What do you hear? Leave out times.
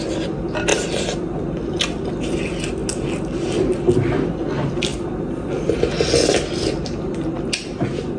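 Eating sounds: a wooden spoon scraping and clinking against a glass bowl of noodle soup, with short slurps and chewing scattered throughout.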